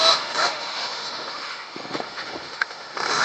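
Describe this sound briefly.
Small kids' dirt bike engines revving up and down, the pitch rising and falling.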